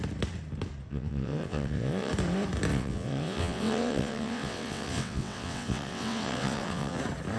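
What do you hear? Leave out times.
Mitsubishi Lancer Evolution rally car's turbocharged four-cylinder engine revving hard and changing gear over and over as it drives a gravel stage, with a few sharp pops.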